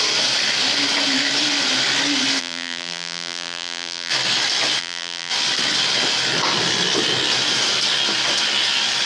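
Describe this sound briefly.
A K'Nex model of a fairground ride running, its many plastic gears meshing and its three small 12 V electric motors turning, giving a steady high whirring hiss.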